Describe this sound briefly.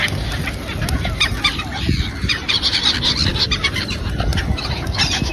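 A large flock of gulls calling without pause, many short cries overlapping, over a low steady rumble.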